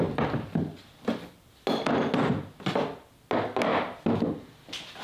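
Manual ratchets and Milwaukee M12 battery ratchets being picked up, slid and set down on a plywood workbench top: a string of irregular knocks and clunks with short scraping slides between them.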